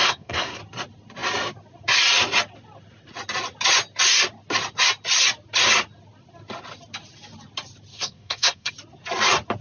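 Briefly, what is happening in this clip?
Wide painting knife scraped across a stretched canvas in repeated strokes, spreading and pulling the paint. The strokes come in runs.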